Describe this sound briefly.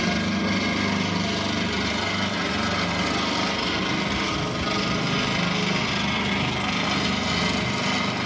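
Coconut broom stick machine running steadily: its motor and red feed rollers turning with a continuous scraping rub from the coconut leaf midrib being drawn through the blade block.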